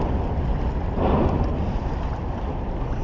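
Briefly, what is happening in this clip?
Steady wind rumble on the microphone over river water, with a few short knocks scattered through.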